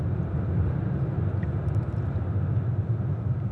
Eferdinger Str., Linz, Austria - 3 sound layers under the bridge - thumping trams, speedboats underwater, creaking moorings
The sound under the Nieblungen bridge can be spectacular. Trams thump and roar as their weight makes the whole structure reverberate and cars rock over the joints in particular spots. But it's not only what can be heard with human ears. Contact mics pick up the creaks and strains in metal mooring ropes that hold landing stages and large riverboats to the shore. And hydrophones can listen into the sound of tourist speedboats from underwater as they zip past. This latter is a loud, persistent (it never completely disappears), cutting whine, an intensely irritating drilling in your ear - real underwater sonic pollution. It can't be much fun being a fish in this part of the river. The recording mixes all these layers together. They were recorded simultaneously in sync.
11 September 2020, ~13:00